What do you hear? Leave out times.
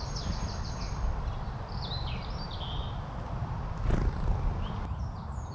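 Small woodland birds calling around a seed-strewn stump.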